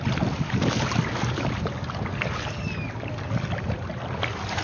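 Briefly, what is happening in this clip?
Water lapping and splashing against a small boat on shallow sea, with many small knocks and splashes and wind on the microphone.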